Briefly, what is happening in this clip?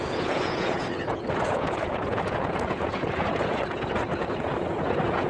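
Bass boat running steadily at speed on the water: outboard motor noise mixed with rushing water and wind buffeting the microphone.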